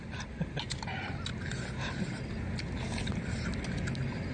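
Metal spoons clinking and scraping against stainless steel bowls of soup, a scattered series of short clicks, over a steady low rumble.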